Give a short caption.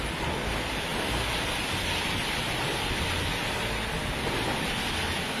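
Heavy rain pouring down in a strong windstorm, a loud, steady rush with the wind buffeting the microphone.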